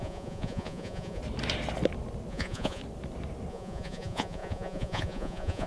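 Dog crunching and chewing a cookie: scattered short, crisp crunches over a quiet background.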